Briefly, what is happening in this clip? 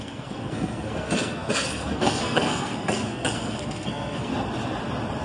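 Freight train's double-stack intermodal well cars rolling past: a steady rumble of steel wheels on the rails, with several sharp clicks.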